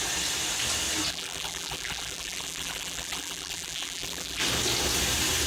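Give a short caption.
Shower running.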